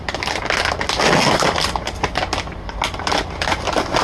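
Plastic cookie bag crinkling as it is handled and a hand reaches in for the small coconut cookies, loudest a little over a second in.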